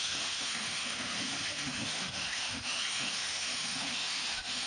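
Several 1/10-scale RC short course trucks racing on dirt: their motors whine up and down in pitch as they accelerate and slow, over a steady noisy hiss.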